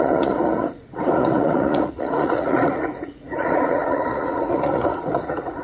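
Axial SCX10 Trail Honcho RC crawler's electric motor and gearbox whirring in spurts as it crawls downhill. It cuts out briefly about a second in, just after two seconds, and around three and a half seconds, with a few small clicks on top.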